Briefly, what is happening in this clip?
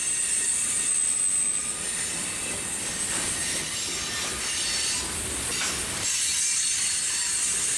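Freight cars of a mixed freight train rolling past, a continuous rumble and wheel clatter on the rails.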